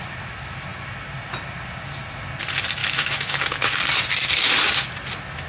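Plastic film wrapper of a processed cheese slice crinkling as it is peeled open, starting a few seconds in and lasting about two seconds, loudest just before it stops.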